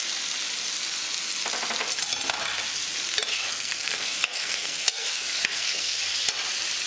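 Chicken sizzling steadily as it fries in a pan, with a few sharp knocks on the granite counter in the second half as onion is cut.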